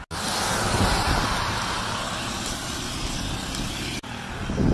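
Road traffic passing: tyre and engine noise from a car swells about a second in and slowly fades, with a couple of low thumps, one about a second in and one near the end.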